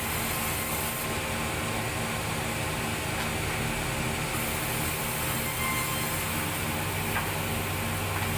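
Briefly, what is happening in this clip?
Sawmill's vertical band saw and its drive motors running steadily, a continuous mechanical hum and whine.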